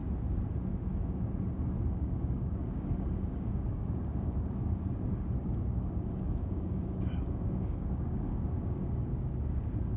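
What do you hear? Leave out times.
Cabin noise inside an Airbus A350-900 airliner: the steady low rumble of its Rolls-Royce Trent XWB engines and airframe, holding an even level throughout.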